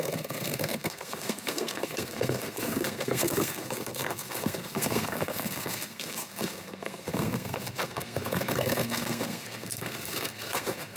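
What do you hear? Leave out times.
Utility knife slicing through the side of a corrugated cardboard box in irregular scratchy strokes, with cardboard rustling as the box is shifted about.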